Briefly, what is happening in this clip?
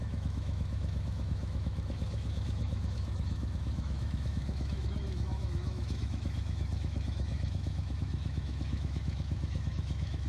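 Canadian Pacific diesel-electric locomotive engine running hard with a steady low rumble as it hauls a freight train, a sign that its turbocharger has blown and is spitting fire and black smoke from the exhaust stack.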